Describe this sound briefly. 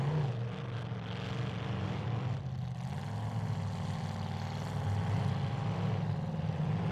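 Several demolition derby cars' engines running and revving hard, their pitch rising and falling again and again as the cars accelerate and back off in the mud.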